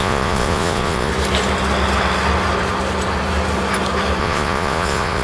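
A steady low mechanical hum, like a distant engine, holding an even level throughout.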